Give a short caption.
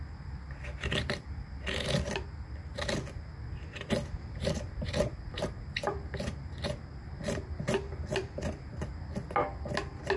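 Kitchen knife blade scraping the spines off a prickly pear pad against a wooden cutting board: a long run of short, irregular scraping strokes with sharp clicks.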